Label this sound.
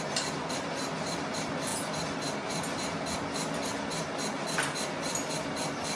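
lathe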